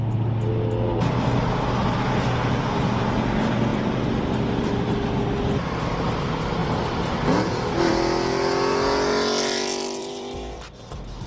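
Supercharged V8 of a Dodge Challenger Hellcat, heard from inside the cabin at freeway speed: a steady drone, then a hard rev under acceleration from about seven seconds in, pitch climbing for about three seconds. The sound drops away briefly, then picks up again near the end.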